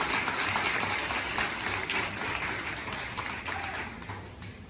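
Audience applause, a dense patter of hand claps that thins and dies away about four seconds in.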